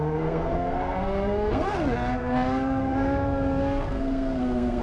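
Sport motorcycle's inline-four engine pulling at low speed, its note rising slowly, with a quick throttle blip about two seconds in, then holding steady and easing off near the end.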